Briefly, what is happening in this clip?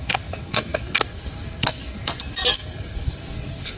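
Thin wooden sticks clicking and knocking against one another as they are handled and laid out by hand, in quick runs of sharp clicks with short pauses between.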